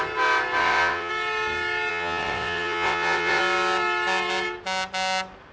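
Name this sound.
truck horn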